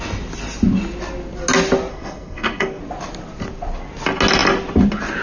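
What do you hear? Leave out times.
Drawing instruments being handled on a table: the plastic ruler put aside and a metal compass picked up.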